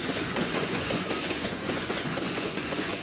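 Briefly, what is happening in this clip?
Freight train wagons rolling past, with a steady clatter of wheels over the rails and intermittent high wheel squeal.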